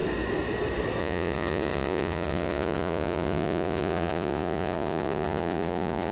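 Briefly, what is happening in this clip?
Taipei Metro C301 steel-wheel electric train pulling out of the station. Its traction motors whine, rising steadily in pitch as the train gathers speed, over the rumble of the wheels on the rails.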